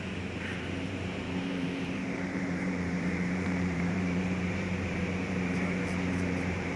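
Steady machinery hum of a gondola terminal as the cabins roll slowly through the station: a low, even drone with several held tones under a rushing noise.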